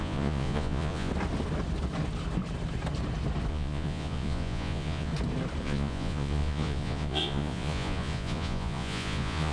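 Steady rumble of a vehicle driving along a rough, wet dirt road, with wind noise on the microphone. There is a brief high-pitched toot about seven seconds in.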